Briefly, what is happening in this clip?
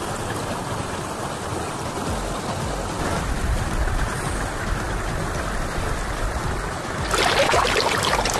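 Steady rushing and trickling of shallow water.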